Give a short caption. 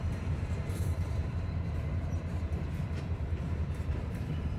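Norfolk Southern freight train moving past.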